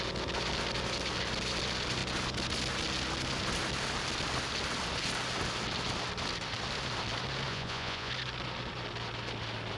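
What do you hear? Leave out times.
Motorcycle engine under way, its pitch rising several times as it accelerates.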